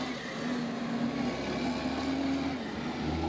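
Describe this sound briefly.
A large farm tractor's diesel engine running loud, its pitch shifting as it comes closer. After an abrupt cut, a yellow rubber-tracked tractor's engine grows steadily louder as it drives toward the listener.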